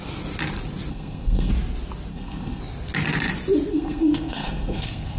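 Metal tongs clinking and scraping against a metal pan of ash as baked bati are picked out one by one: a handful of separate clicks and knocks, the loudest about three seconds in.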